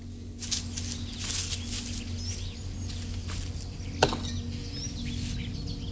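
Footsteps swishing through grass, then a ceramic plate set down on a stone with one sharp clink about three and a half seconds in. Small bird chirps over a low steady hum.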